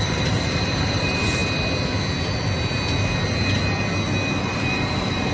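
Air bubble film production machinery running steadily: a constant low rumble with two thin, steady high whines on top.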